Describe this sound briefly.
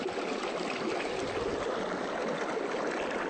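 Shallow rocky creek water running and trickling steadily.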